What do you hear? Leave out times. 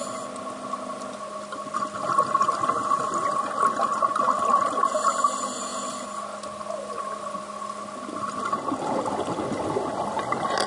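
Underwater sound of scuba diving.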